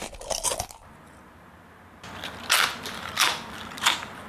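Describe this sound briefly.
Chips being bitten and chewed close to the microphone.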